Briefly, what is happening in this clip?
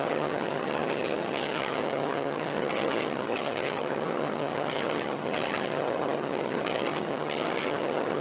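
SE4 passenger train's coaches passing close by at speed: a steady loud rumble with many sharp clacks of the wheels over rail joints.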